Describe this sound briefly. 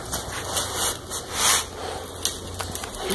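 Two English mastiff puppies play-wrestling on a wooden floor.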